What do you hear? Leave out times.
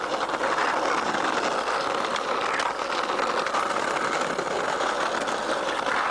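Skateboard wheels rolling over concrete paving in a steady, unbroken rumble.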